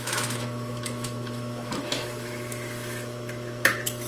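Sewing machine stitching briefly at the start as it bastes through thick twist cord trim, then a steady electrical hum under a few scattered clicks, with one sharp click near the end.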